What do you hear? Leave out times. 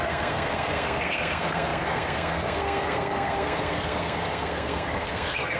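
Passenger train rolling away on the rails, a steady rumble and rush of wheels on track that slowly eases as the last coach recedes.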